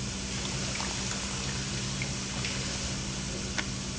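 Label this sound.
water tap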